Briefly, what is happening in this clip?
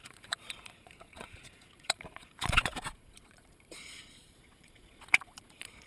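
Small sea waves slapping and splashing against a GoPro camera's sealed waterproof housing as it bobs at the water surface, heard muffled through the case.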